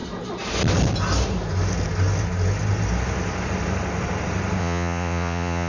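1957 Chevrolet pickup's original straight-six engine catching right at the start, revving briefly about half a second in, then settling into a steady idle. It is an easy start.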